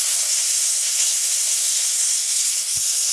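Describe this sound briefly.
Chopped tomatoes sizzling in hot oil in a kadai, a loud steady hiss that starts as they hit the oil.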